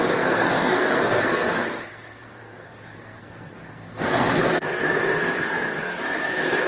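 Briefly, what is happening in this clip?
Homemade long-barrel gas blowtorch burning, its flame rushing steadily.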